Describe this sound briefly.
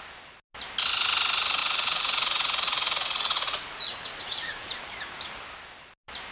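A recording of many small birds chirping, looped over and over.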